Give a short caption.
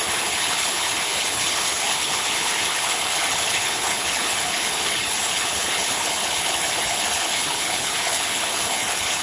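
Band sawmill cutting lengthwise through a rotten Johar log with an American-made saw blade: a steady mechanical saw noise.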